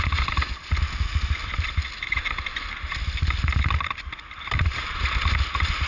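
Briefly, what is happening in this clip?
Wind rumbling and buffeting a helmet-mounted camera's microphone on a fast snowboard run, over the steady hiss of the board sliding across firm snow. The rush dips briefly a few times.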